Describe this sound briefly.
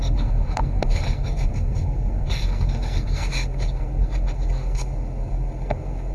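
Car cabin on a wet road.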